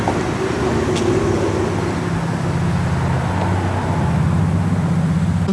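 Low, steady engine hum of a vehicle running, its pitch dropping slightly about halfway through.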